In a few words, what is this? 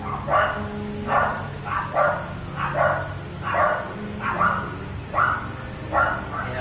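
dog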